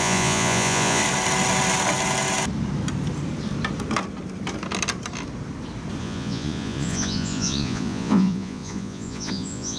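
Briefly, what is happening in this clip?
Battery-powered plastic marble-run escalator running.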